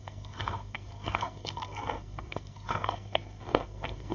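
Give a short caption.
Biting and chewing a block of chalk.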